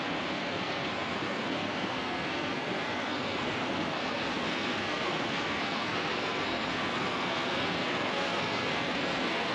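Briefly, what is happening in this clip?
Steady rushing air noise.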